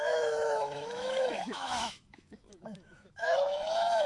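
A person retching and vomiting: a long, loud groaning heave, a short rush of noise near two seconds in, then a second drawn-out groaning heave near the end.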